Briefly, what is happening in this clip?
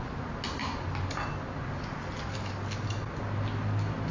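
Plastic packet of frozen acai pulp being cut open with a knife and handled.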